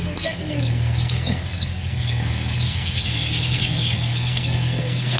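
Birds chirping and a hen clucking in the background over a steady low hum, with a few sharp clicks and a short rustling burst near the end.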